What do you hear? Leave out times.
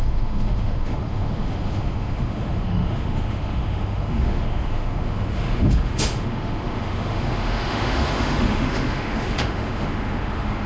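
VDL city bus heard from inside the driver's cab while driving: a steady low rumble of the drivetrain and road noise with a few sharp clicks and knocks.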